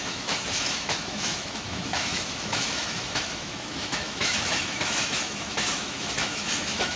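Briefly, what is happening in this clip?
Passenger train coach wheels clattering over rail joints and points in a run of uneven clicks, over the steady rumble of the moving train, heard close beside the coach from its doorway.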